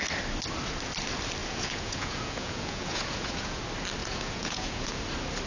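Paper being folded by hand: scattered small crackles and ticks as a crimp fold is worked into the folded paper model. The sharpest click comes about a second in.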